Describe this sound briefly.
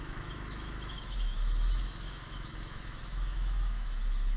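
Go-kart running on track, heard from onboard: steady motor and tyre noise, with wind buffeting the microphone as a choppy low rumble.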